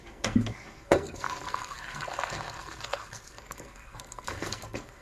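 Two metal pots clank against each other, then hot broth and chicken feet pour out of a pressure cooker into an aluminium karahi, splashing for about two seconds.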